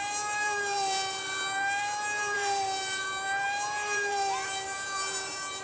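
Small electric RC plane's 24 g 3000 kV Turnigy brushless motor and 5043 propeller whining steadily in flight overhead, the pitch wavering gently up and down.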